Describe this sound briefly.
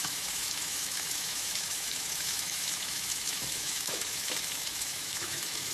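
Swai fillets sizzling steadily in hot butter and oil in a skillet, with fine crackling and spitting throughout.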